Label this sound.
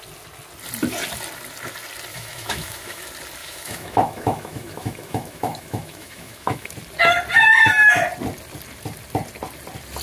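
frying food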